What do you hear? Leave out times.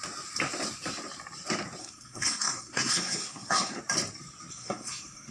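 Metal ladle stirring and scraping masala in a black kadhai, with irregular clinks and scrapes of metal on the pan.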